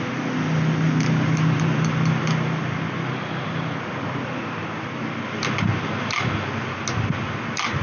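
Shimano Nasci 5000 spinning reel being worked by hand: a steady low whir from the turning handle and gears, with a quick run of light ticks, then several sharp separate clicks from the reel's mechanism.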